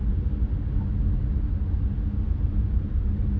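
Steady low rumble with a faint hum, the constant background noise of the room, with a small click near the end.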